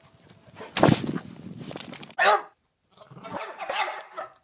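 A dog barking: a loud outburst about a second in, a short bark, then a longer run of barking and yowling, and another sharp bark near the end.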